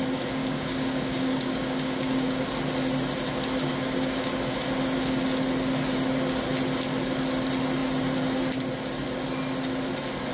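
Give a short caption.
Flux-cored arc welding with CO2 shielding gas on a vertical joint: the arc crackles steadily without a break, over a steady hum.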